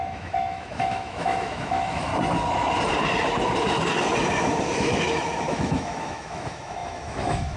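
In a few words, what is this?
level crossing bell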